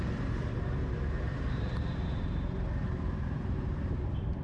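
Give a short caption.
Steady, loud low rumble of street and traffic noise.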